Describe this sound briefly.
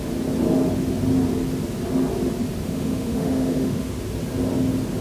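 A steady low hum of background noise, with no distinct events.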